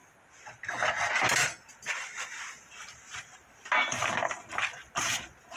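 Wooden spatula stirring a mayonnaise-dressed corn and vegetable salad in a stainless steel mixing bowl: irregular scrapes and knocks of wood on metal, the loudest about a second and a half and about four seconds in.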